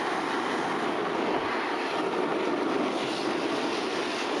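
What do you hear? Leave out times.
Snowboard scraping and chattering over packed snow while riding downhill: a steady, rough hiss.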